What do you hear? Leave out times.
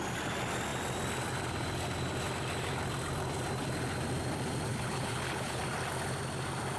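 English Electric Class 37 diesel locomotive 37025 under way, its English Electric 12CSVT V12 engine giving a steady low beat with a high turbocharger whistle.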